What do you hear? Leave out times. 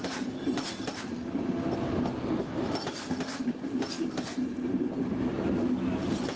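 Czech Railways passenger coaches rolling past close by, a steady rail rumble with irregular sharp clacks from the wheels over the rail joints and a faint high wheel squeal.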